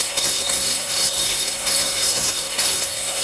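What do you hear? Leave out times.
A pen blank spinning on a wood lathe, cut by a hand-held turning tool: a continuous scraping hiss of the tool on the blank over a steady hum.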